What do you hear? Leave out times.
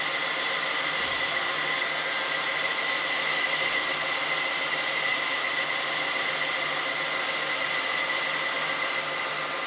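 Metal lathe running while facing an aluminium flange.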